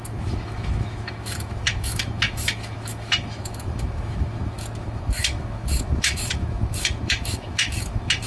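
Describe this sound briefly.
A hand ratchet clicking in short irregular runs while bell-housing bolts on a bus transmission are loosened, over a steady low hum.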